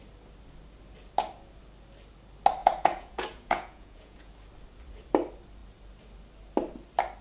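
About ten sharp percussive clicks or taps made by the solo performer, irregularly spaced, each with a brief hollow ring. A quick cluster of four or five falls about two and a half seconds in.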